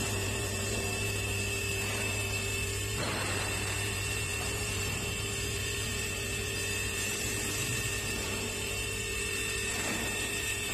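Hydraulic power unit of an in-ground scissor car lift running with a steady electric hum while it raises the platforms, with a single click about three seconds in.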